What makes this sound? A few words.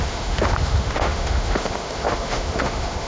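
footsteps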